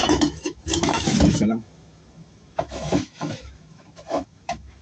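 Metal lid of an aluminium rice pot clattering as it is lifted off and set down, with the serving spoon clinking against the pot. A few lighter clinks and knocks of dishes follow.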